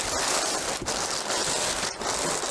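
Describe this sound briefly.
Crumpled brown kraft packing paper rustling and crackling steadily as it is pulled out of a large cardboard box by the handful.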